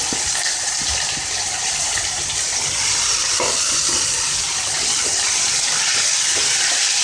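Hot oil sizzling in a steel kadai as handfuls of fresh drumstick leaves are dropped in, with a few light knocks; the sizzle grows louder near the end as the leaves start being turned in the pan.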